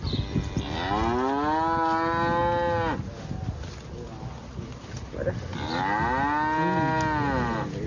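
Cow mooing twice: two long, drawn-out moos about three seconds apart, each rising in pitch at the start, holding level and dropping away at the end.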